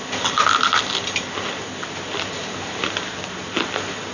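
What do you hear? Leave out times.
Metal spoon clinking and scraping in a small glass bowl of slate pencil powder.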